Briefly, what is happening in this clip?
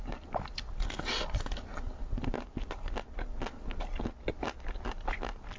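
Close-miked biting and chewing of frozen ice cream bars on sticks: many small crunching and crackling clicks as the coated ice cream is bitten and chewed, over a low steady hum.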